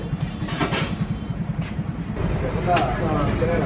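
People talking in the background over a steady low rumble, with voices louder from about three seconds in.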